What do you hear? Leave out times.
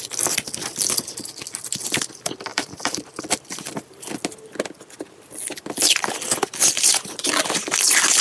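Protective paper masking being peeled and torn by hand off an acrylic sheet.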